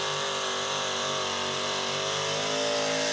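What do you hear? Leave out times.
Super-modified four-wheel-drive pulling truck's Hemi engine at full throttle, holding high, nearly steady revs as it drags the weight-transfer sled.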